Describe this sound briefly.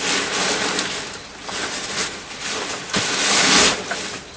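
Irregular rustling and handling noises of cloth bags and a backpack being packed, in uneven bursts with a few sharper clicks.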